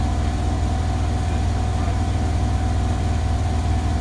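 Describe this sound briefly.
Front-loading washing machine running in its rinse stage with a steady low hum and a faint steady whine, unchanging throughout.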